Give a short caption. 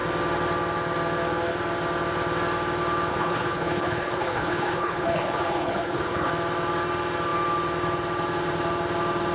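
Router spindle on a Torchmate CNC table running steadily as it cuts wet stone. It is a constant high whine made of several steady tones, holding an even level throughout.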